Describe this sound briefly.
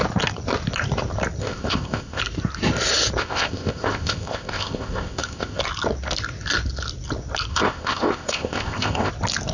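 Close-miked mouth sounds of a person eating instant noodles and biting raw green chillies: steady chewing broken by many irregular crunches and clicks.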